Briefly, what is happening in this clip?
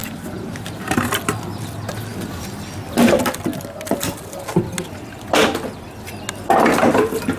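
Axe strokes chopping and splitting firewood on a log chopping block.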